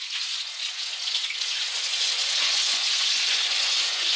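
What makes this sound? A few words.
hiss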